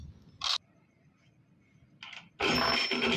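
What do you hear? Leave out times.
Glass marbles clattering and clinking against each other and the metal parts of a hand-cranked meat grinder as the grinder is opened and the marbles spill out. The sound comes in bursts of rattling.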